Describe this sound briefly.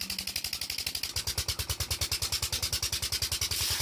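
Single-cylinder Chinese 16 hp diesel engine running with a rapid, even knock of exhaust beats as it belt-drives a tube-well pump lifting irrigation water.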